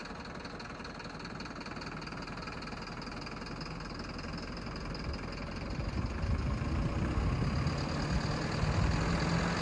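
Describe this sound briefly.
Diesel engine of an orange DVB crane truck (badged 1322) running steadily.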